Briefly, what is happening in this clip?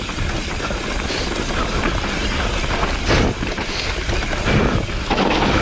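Mountain bike descending a trail: wind rushing over the microphone and tyres rolling over dirt and stones, with frequent knocks and rattles from the bike over rough ground.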